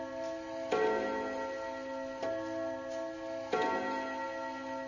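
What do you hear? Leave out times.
Antique Junghans wall clock's two-note gong counting the hour.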